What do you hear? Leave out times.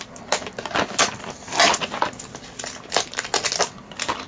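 Packaging being torn and crinkled open by hand.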